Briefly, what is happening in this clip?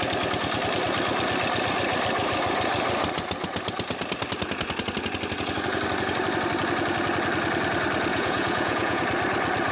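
Single-cylinder stationary diesel engine running a water pump with a fast, even exhaust beat.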